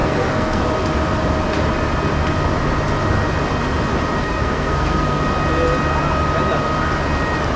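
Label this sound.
background hum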